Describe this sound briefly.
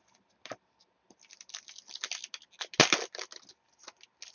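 Foil trading card pack being torn open and crinkled by hand.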